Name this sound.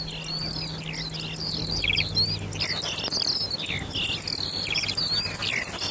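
insect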